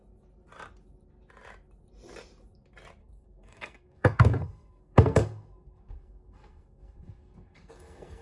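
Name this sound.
can opener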